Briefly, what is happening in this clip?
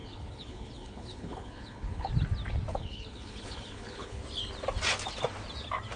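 Chickens clucking now and then, in short scattered calls.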